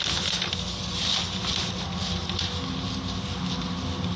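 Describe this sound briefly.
Automatic car wash heard from inside the car: water spray and cloth wash strips pattering and slapping against the windshield, over a steady low hum.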